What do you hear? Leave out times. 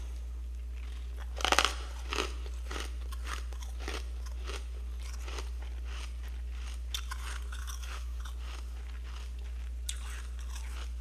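Freezer frost ice being bitten and chewed.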